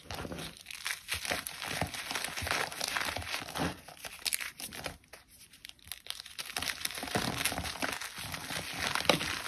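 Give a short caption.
Gym chalk being crushed and crumbled, a dense crunchy crackling full of small cracks.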